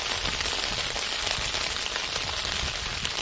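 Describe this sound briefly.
Steady rain falling on shallow floodwater, an even hiss, with a few dull low knocks scattered through it.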